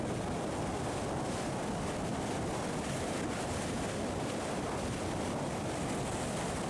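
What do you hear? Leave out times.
Sea surf washing and breaking against rocks: a steady hiss and rumble of moving water that swells and eases as waves come in.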